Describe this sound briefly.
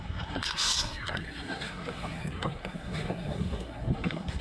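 Wind buffeting the microphone and small waves lapping against the hull of a drifting jetski.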